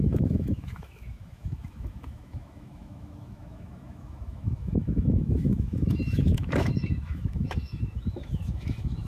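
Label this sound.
bird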